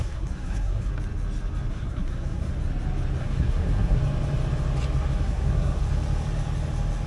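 Steady low rumble of a motor vehicle's engine running, its hum growing a little stronger about three seconds in.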